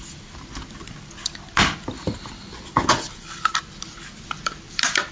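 Scattered sharp clicks and light knocks of hard plastic parts being handled as a BMW exterior door handle is put back together. The loudest click comes about one and a half seconds in, and a quick run of clicks comes near the end.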